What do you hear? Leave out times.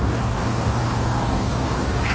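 Wind blowing steadily, an even rushing noise weighted toward the low end with a low rumble beneath it, and a few faint, brief high ticks scattered through it.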